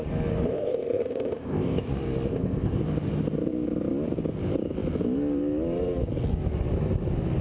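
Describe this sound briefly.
Motocross dirt bike engine heard up close from a bike-mounted camera, revving hard and falling back again and again as the rider opens and closes the throttle and shifts gears around the track.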